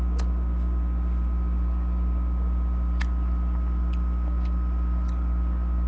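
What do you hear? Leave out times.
Steady low electrical hum with a few faint steady tones above it, and a handful of small sharp clicks from chewing crunchy unripe mango.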